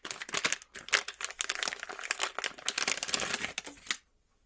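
Clear plastic bag crinkling as hands open it, a dense run of irregular crackles that stops about four seconds in, followed by one light tap near the end.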